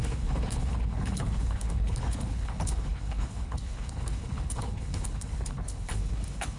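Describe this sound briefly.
Car being driven, with a steady low road-and-engine rumble and frequent small rattles and clicks over it.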